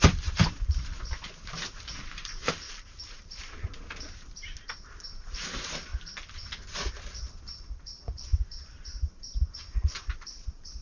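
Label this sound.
insect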